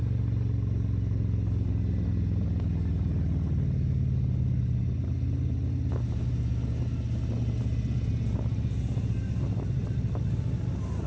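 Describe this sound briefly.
Motorcycle engine running while riding, a loud low drone that holds steady.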